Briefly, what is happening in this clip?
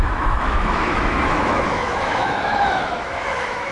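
A Class 321 electric multiple unit running through on the line.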